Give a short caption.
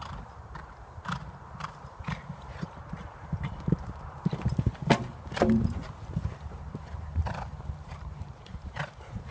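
Horse cantering on a sand arena, its hoofbeats thudding at a steady rhythm.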